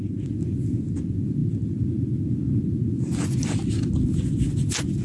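Steady low rumble of wind on the microphone, with a few faint clicks and one sharp click about five seconds in.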